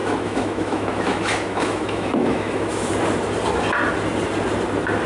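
A few separate clinks and knocks of a metal measuring spoon and the Thermomix's stainless-steel mixing bowl being handled. The loudest knock comes about halfway through.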